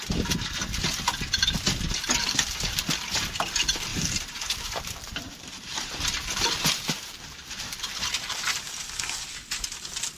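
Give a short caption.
Rock trap of a John Deere 9500 combine being emptied by hand.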